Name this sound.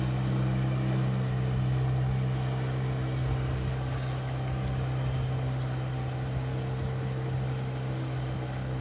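boat engine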